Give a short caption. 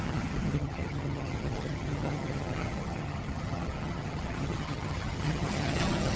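Container freight train passing close by: a steady rumble of wagons running over the rails.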